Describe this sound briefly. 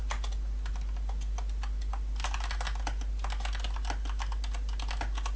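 Typing on a computer keyboard: bunches of quick key clicks with short pauses between them, over a steady low hum.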